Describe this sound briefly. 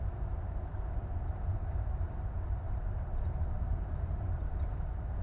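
Steady road and drivetrain noise heard inside the cab of a Thor Vegas Class A motorhome cruising at highway speed: a deep, even rumble with a hum above it.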